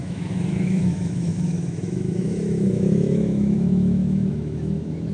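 An engine running steadily, swelling and rising slightly in pitch around the middle.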